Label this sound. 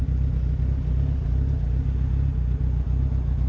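motor vehicle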